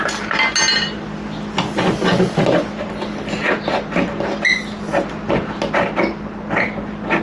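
Paintless dent repair tools clicking and tapping against the aluminum hood panel as dents are worked out little by little: irregular sharp taps, one with a brief metallic ring about two-thirds of the way through.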